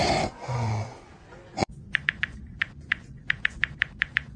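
A man's snoring ends in the first second. After a sharp cut click, about a dozen quick, irregular typing clicks follow from a phone or laptop keyboard.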